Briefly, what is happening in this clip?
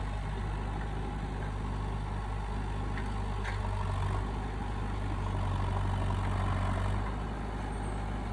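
JCB 3DX backhoe loader's diesel engine running under load as the front bucket pushes and scoops soil.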